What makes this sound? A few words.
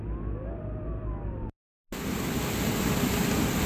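pumped water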